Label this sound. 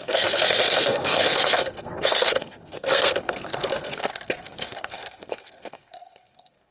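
airsoft gun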